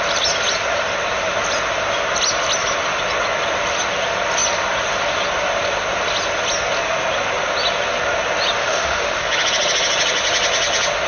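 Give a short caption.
Outdoor nature ambience: scattered short, high bird chirps over a steady hiss.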